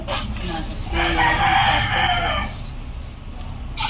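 A single long, loud animal call, lasting about a second and a half and starting about a second in.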